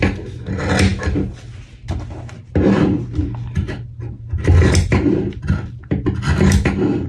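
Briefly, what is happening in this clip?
Fabric being handled and smoothed on a work surface.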